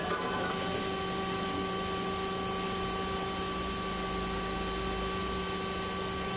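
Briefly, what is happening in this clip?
DoAll C4100NC horizontal band saw running through an automatic cycle: a steady mechanical hum with several held whining tones and a high hiss.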